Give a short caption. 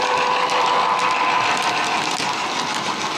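Sound decoder in a model Irish 141 class diesel playing an EMD diesel engine sound through a small speaker.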